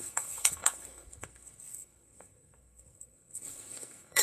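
Clicks and rustling from a phone being handled, then a short hush, then a loud alarm-clock ring that starts abruptly near the end.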